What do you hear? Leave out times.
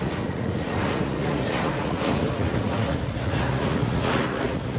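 Boeing 737-700's twin CFM56-7B turbofan engines at climb thrust as the jet passes overhead just after takeoff: a steady, loud jet rumble.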